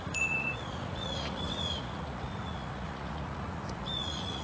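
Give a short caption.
Birds calling outdoors.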